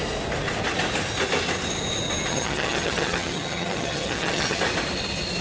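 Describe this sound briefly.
Freight train cars rolling past at close range.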